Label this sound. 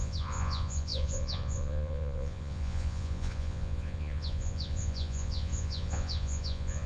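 bird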